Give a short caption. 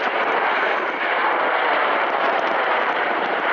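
Jet roar from a formation of BAE Hawk T1 jet trainers with Rolls-Royce Turbomeca Adour turbofans flying overhead: a continuous rushing noise that swells and dips slightly.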